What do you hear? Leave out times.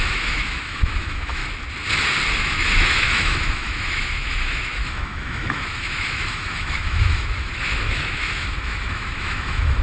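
A downhill rider sliding over snow: a continuous scraping hiss of edges on the packed snow, swelling and easing with the turns, with wind buffeting the action-camera microphone.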